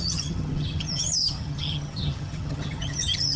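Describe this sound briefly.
Small wild birds at a backyard feeder chirping in many quick, scattered calls, over a steady low rumble.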